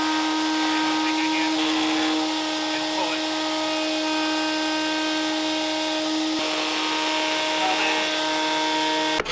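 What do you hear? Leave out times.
Router in a Festool CMS router table running at full speed.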